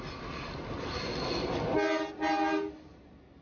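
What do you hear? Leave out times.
Heritage passenger train passing close by. Its locomotive.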